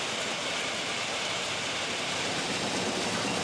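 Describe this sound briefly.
Plasser & Theurer URM 700-2 ballast cleaning machine working on the track, a steady, dense machine noise from its engines and excavating unit.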